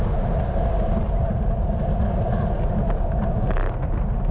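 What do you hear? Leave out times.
Steady loud rumble of wind and road noise on a bicycle-mounted GoPro riding along a city road in car traffic, with scattered short clicks and knocks.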